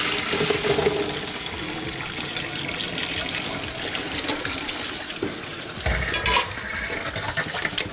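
Hot cooking water pouring from a pot into a colander in a stainless-steel sink, draining boiled carrots and potatoes, with a knock about six seconds in.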